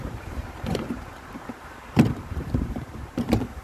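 Wind and handling noise on a phone microphone held against a fabric hoodie, with rustling and several sharp bumps, the loudest about two seconds in and another near the end.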